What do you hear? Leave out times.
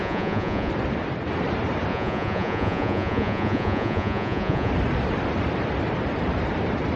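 Large waterfall: heavy water pouring and crashing steadily, a loud, dense, unbroken rush.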